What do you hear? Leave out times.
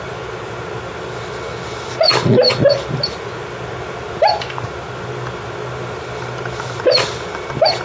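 Brittany spaniel barking in its sleep.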